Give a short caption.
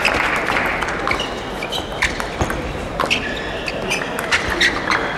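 Table tennis rally.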